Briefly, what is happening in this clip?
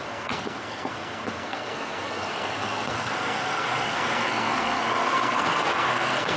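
A basketball bouncing and hitting the hoop.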